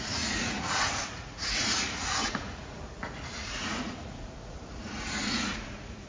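Chalk drawing on a chalkboard: a series of short hissing strokes, each under a second long, as lines of a diagram are drawn.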